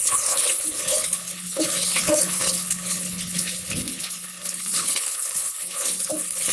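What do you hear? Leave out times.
Whole boiled eggs sizzling in hot oil in a nonstick kadai, rolled about with a spatula that scrapes and knocks against the pan. A steady low hum runs underneath.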